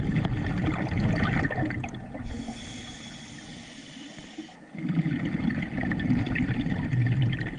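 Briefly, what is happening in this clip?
Scuba diver breathing through a regulator underwater: a short hiss on each inhale.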